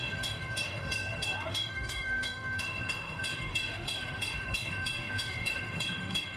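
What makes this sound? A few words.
crossing bell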